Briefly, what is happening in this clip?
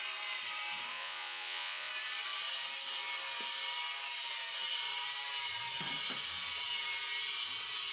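Steady rush of water running from a garden hose into a stainless-steel sink, with scattered knocks and splashes as raw pork is handled and washed under it.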